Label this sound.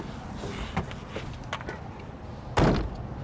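truck door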